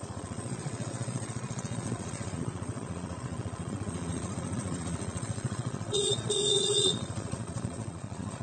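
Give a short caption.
A motorcycle on the move.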